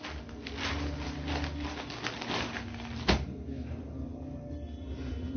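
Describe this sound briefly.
Cotton saree cloth rustling as it is handled and folded.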